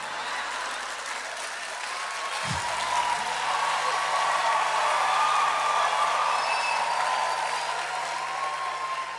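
A large audience applauding and laughing after a punchline, swelling to a peak midway and dying away near the end.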